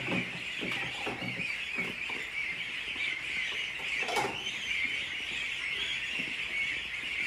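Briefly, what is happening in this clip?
A flock of goslings peeping steadily as a continuous chorus, with a few soft knocks.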